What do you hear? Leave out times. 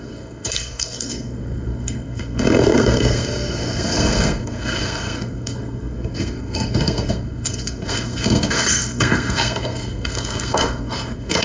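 Cardboard being cut with a utility knife and handled on a cutting mat, heard as scraping and rubbing with scattered sharp taps and clicks.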